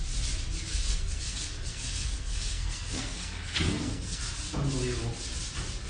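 Paint roller rolling wet paint onto a wall, a steady rubbing hiss.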